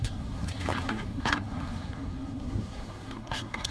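Rubber boots stepping on wet sand, then gloved hands scraping against a barnacle-crusted rock: scattered short crunches and scrapes, heaviest near the end, over a steady low hum.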